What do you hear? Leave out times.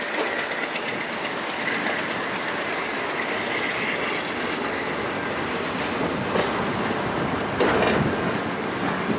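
Freight train's loaded bulkhead flatcars rolling past at close range: a steady rumble and clatter of steel wheels on the rail.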